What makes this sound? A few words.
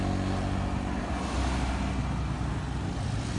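pickup truck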